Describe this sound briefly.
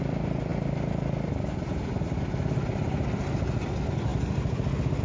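A Fahr M44 combine harvester running while it cuts and threshes grain.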